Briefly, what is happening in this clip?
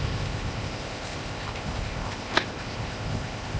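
Low wind rumble on the microphone outdoors.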